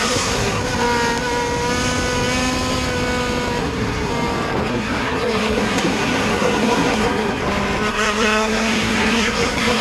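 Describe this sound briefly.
Mini stock dirt-track race car's engine running hard at racing speed, heard from inside the cockpit.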